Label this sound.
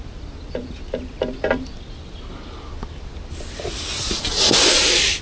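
rustling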